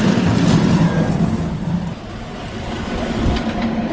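Ride-on miniature railway train running along the track, a steady rumble with faint clicking of wheels on the rails.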